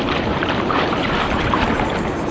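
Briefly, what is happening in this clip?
Water sloshing and splashing steadily as a gold pan is swirled and dipped in the river to wash down the gravel, which is heavy with hematite.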